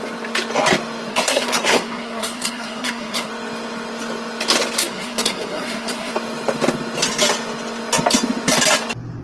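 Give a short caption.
Plastic toys clattering and knocking as they are handled and put away, in irregular clicks and thumps over a steady low electrical hum.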